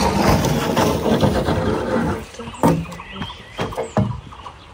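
Charred branches and ash being handled and trodden on: a couple of seconds of crackling, rustling and crunching, then a sharp knock about three seconds in and a few lighter clicks.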